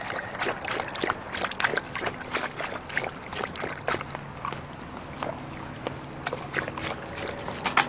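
A dog lapping water, a quick, irregular run of short wet laps and splashes.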